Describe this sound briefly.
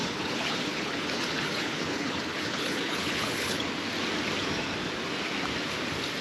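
Waves surging and washing around the barnacle-covered pier pilings in a steady rush, with wind buffeting the microphone.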